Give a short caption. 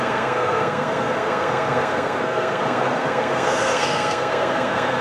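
Steady, loud roar of glass-studio equipment.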